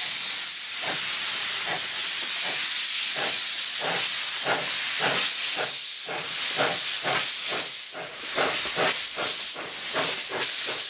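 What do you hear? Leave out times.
Ohio Power & Light No. 3, a 0-6-0 steam switcher, working a passenger train past: steam hiss and exhaust chuffs that quicken.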